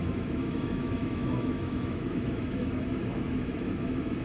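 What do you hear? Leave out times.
Steady low rumble of ventilation at a charcoal yakiniku grill, the exhaust draw of the tableside smokeless roaster.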